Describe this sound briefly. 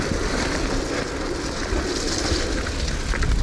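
Scott Ransom e-mountain bike being ridden over a slick, muddy trail: tyre noise through the mud under a steady low rumble, with scattered knocks and rattles from the bike.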